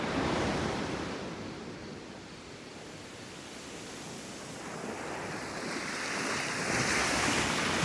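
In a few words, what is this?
ocean waves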